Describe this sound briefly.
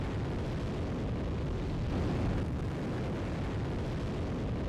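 RS-25 hydrogen-fuelled rocket engine firing on a test stand.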